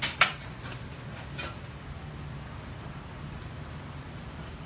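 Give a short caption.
Oyster omelette frying on a flat iron griddle with a steady sizzle.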